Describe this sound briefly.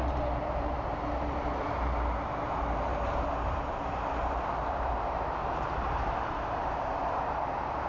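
Emirates Boeing 777 twin-engine jet landing: a steady jet rush and low rumble of its engines through the approach and touchdown.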